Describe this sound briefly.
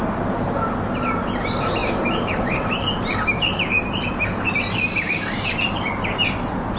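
Birds calling.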